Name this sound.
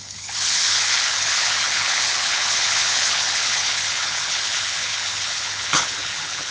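sizzling pan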